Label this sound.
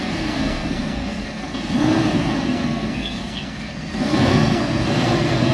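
truck engine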